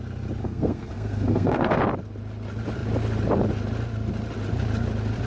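Adventure motorcycle engine running steadily at low road speed, with gusts of wind noise on the microphone, the strongest about one and a half seconds in.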